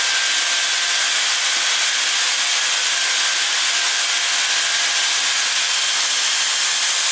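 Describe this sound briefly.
iTOOLco Cannon 6K capstan wire puller running steadily under load, its drill motor giving a steady whine over a rushing hiss as the rope hauls 500 MCM cable through the sheave.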